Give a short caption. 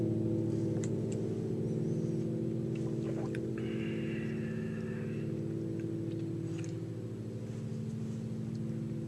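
A 1927 Weber grand piano's last chord ringing on and slowly dying away, several low notes sounding together.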